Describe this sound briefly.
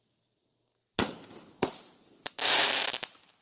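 500-gram 'Noisy Boys' firework cake firing its rotating mines and breaks.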